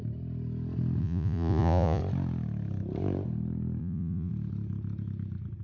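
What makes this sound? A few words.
dirt bike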